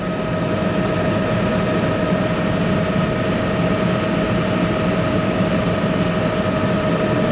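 Steady drone of a light aircraft in flight, heard inside the cabin, with a steady whine over the engine noise.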